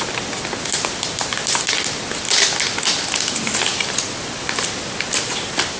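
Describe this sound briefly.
Kami origami paper crinkling and rustling as hands fold and shape the model, with irregular sharp crackles of the paper.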